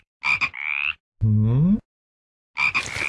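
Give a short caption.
Frog croaking: three short calls, each a quick rattle sliding into a rising squeak.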